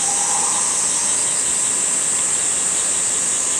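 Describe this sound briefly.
Steady, high, unbroken drone of a summer cicada chorus.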